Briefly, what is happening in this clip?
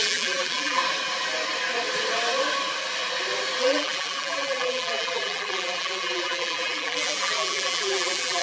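Bulleid Light Pacific steam locomotive 34092 City of Wells.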